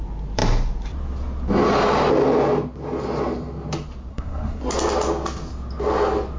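Small magnetic balls being handled and scraped across a hard surface, in repeated rasping bursts about a second long with a couple of sharp clicks as balls snap together, over a steady low hum.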